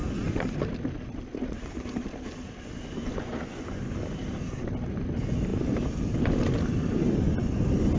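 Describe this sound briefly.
Mountain bike riding fast down a dirt trail: wind buffeting the handlebar-mounted camera's microphone over tyre rumble, with a few sharp knocks and rattles from rocks and roots.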